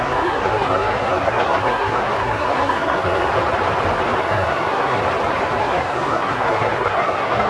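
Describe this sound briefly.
Running water: a steady, unbroken rush with no separate splashes or drops.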